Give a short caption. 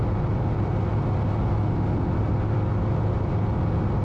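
Aerolite 103 ultralight's two-stroke engine and propeller running steadily at cruise power in flight, a constant drone with no change in pitch.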